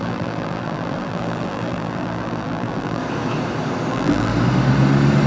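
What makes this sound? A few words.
diesel train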